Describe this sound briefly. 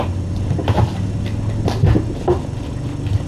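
Kittens scampering and wrestling on a fleece bed and knocking a felt basket about: irregular soft patters, rustles and small knocks.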